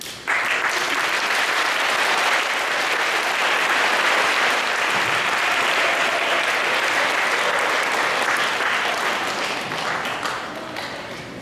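Audience applauding, starting abruptly about half a second in and dying away near the end.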